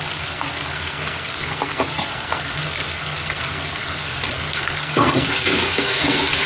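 Browned onions and whole spices sizzling in hot oil in a steel handi, with a few light clicks. About four and a half seconds in, a steel slotted spoon starts stirring and scraping through them, and the sizzle gets louder.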